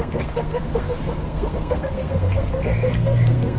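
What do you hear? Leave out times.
Young guinea pigs munching cabbage and cauliflower leaves: a fast, steady run of small crunching chews with leaves rustling, over a low steady hum.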